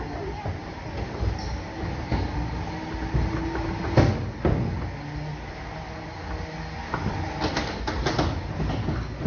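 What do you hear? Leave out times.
Beetleweight combat robots fighting in an enclosed arena: electric motors whining, rising and falling in pitch.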